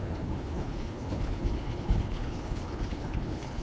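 A felt-tip marker writing on a whiteboard, giving a few faint scratchy strokes over a steady background hiss.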